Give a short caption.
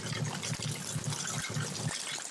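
Rainwater gushing and splashing steadily as runoff pours down a brick wall onto the alley pavement.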